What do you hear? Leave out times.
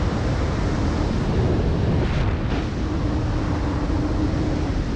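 Freefall wind rushing over a skydiver's camera microphone: a loud, steady rush of noise, heaviest in the low end.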